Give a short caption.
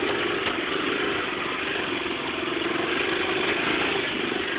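Honda FourTrax 300 ATV's single-cylinder four-stroke engine running steadily, its pitch wavering slightly, while the quad is ridden along a trail.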